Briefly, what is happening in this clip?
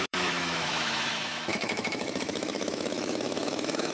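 Engine sound of a miniature model tractor running and revving, across several short clips cut together.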